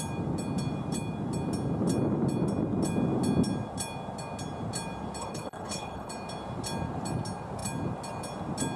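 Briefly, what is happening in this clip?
AŽD 71 level-crossing warning bell, a classic striker bell, ringing in rapid, even strokes while the crossing warning is active and the barriers come down.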